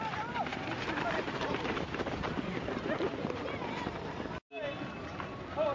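Babble of many voices talking and calling over one another. The sound cuts out completely for a moment a little under four and a half seconds in.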